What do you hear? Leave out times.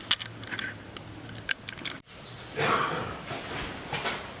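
Scattered light clicks and knocks of hand work on a motorcycle's fuel tank and fittings.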